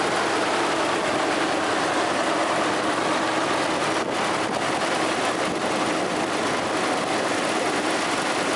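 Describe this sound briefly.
2013 Ram 1500 pickup's engine idling steadily, heard close up at the open engine bay.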